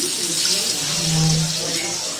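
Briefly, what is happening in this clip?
Pork stock being poured from a bowl into a hot wok of pork pieces, splashing and sizzling steadily.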